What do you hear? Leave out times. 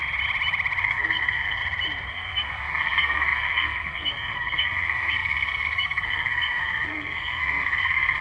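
A chorus of tree frogs.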